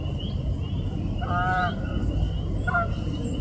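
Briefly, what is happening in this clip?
Geese honking: about seven short, separate honks spread through.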